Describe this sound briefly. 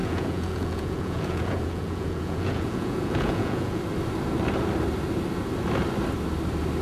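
Steady engine and tyre noise heard from inside a car driving on a wet road in rain, with a low hum that comes and goes.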